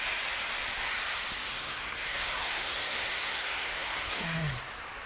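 Burger patties sizzling steadily on a hot flat-top griddle as they are pressed down with a burger press. A brief low vocal sound from a man a little past four seconds in, after which the sizzle eases slightly.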